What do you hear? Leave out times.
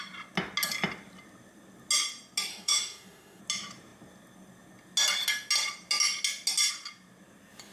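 Metal tongs and a metal spoon clinking and scraping against a white ceramic divided side-dish plate and plastic storage containers while serving banchan. The clinks come in four quick runs, each with a short bright ring.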